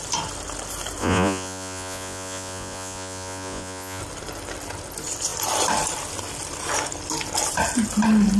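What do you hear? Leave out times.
Tomato sauce simmering in a steel pot with a faint steady sizzle, as dry macaroni is added.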